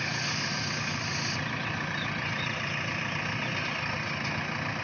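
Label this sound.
backhoe loader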